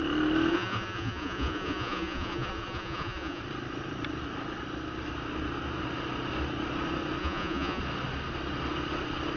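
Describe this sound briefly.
Honda ATC 250SX three-wheeler's single-cylinder four-stroke engine running steadily while riding along a dirt trail.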